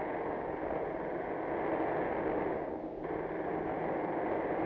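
Steady, even rushing noise with no distinct knocks or tones, briefly dipping in its upper range about three seconds in.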